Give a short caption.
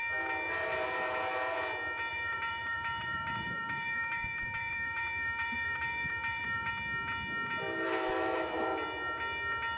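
A railroad crossing bell rings steadily while an Amtrak ALC-42 Charger locomotive sounds its horn for the crossing in the long, long, short, long pattern.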